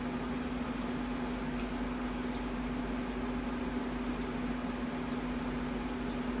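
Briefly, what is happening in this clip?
Steady room-tone hiss with a constant low electrical or fan hum, broken by a few faint, scattered clicks of a computer mouse.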